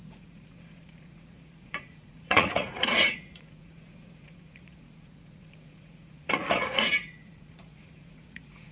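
A metal ladle clinking and scraping against metal cookware in two short clattering bursts, about two and a half and six and a half seconds in, over a low steady hum.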